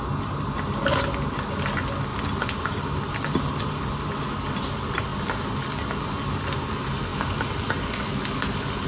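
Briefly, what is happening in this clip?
Cubed meat sizzling in its own juices in an enamelled cast-iron pan: a steady frying hiss with scattered pops and crackles.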